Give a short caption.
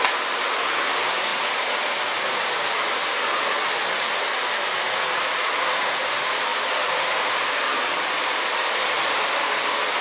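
Electrolux Ultra Silencer Green ZUSG3000 1250 W canister vacuum cleaner running, a steady rush of suction air through its floor nozzle as it is pushed over a shaggy rug and onto a wooden floor.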